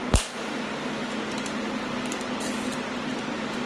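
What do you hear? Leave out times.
Arc welder striking several short tack welds on thin sheet steel, each a brief faint burst over a steady shop hum.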